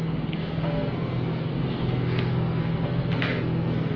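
A steady low hum, with a few short sharp clicks from a motorcycle helmet's plastic visor being handled and fitted at its side pivot.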